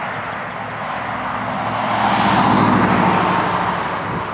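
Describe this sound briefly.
Road traffic passing by: two vehicles in turn, each swelling up and fading away.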